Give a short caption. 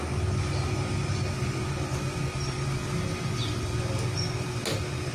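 Hands fitting a stepper motor's cable connector onto its socket.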